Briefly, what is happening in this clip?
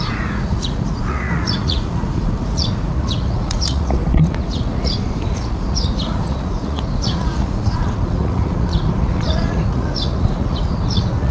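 Birds calling outdoors.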